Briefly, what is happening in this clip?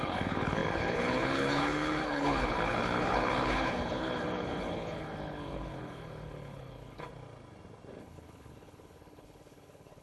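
Motorcycle engine running on the move.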